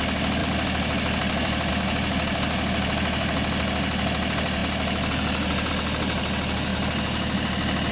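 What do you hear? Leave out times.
Deutz F3L1011F three-cylinder diesel of a Ditch Witch 3500 trencher running steadily at idle.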